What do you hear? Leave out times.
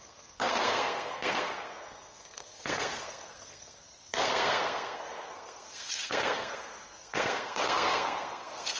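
A 19-shot consumer fireworks cake (PTF2533 Blue Explosion) firing shot after shot into the air.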